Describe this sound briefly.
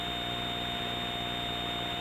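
Playback noise from a blank stretch of VHS tape showing a blue screen: a steady hum with a thin high tone and hiss.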